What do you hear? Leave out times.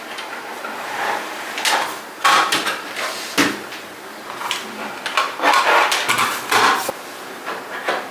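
Hands handling a plastic trackball mouse and other desk gear: a string of light clicks, taps and knocks.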